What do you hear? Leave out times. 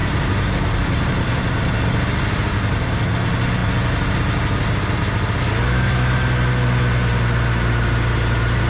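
1979 Scorpion Whip TKX snowmobile's two-stroke engine running at low speed while the sled is ridden.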